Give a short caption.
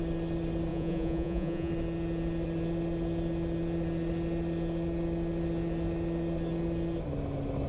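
A liquid-cooled TPR 86cc two-stroke scooter engine running under load at one steady pitch, with wind noise over the microphone.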